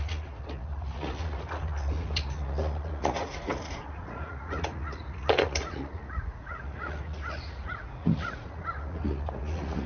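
American crows cawing now and then, with a quick run of short high chirps about halfway through.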